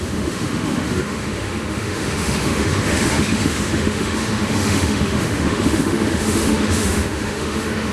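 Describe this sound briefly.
Freight train of tank cars rolling past close by: a steady rumble of steel wheels on the rails, with a constant run of clicks and clacks from wheels crossing rail joints.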